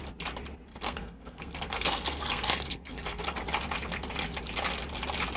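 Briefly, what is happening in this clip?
A cross-body bag's strap being handled and adjusted to lengthen it: a steady run of small clicks, taps and rustles of strap and buckle.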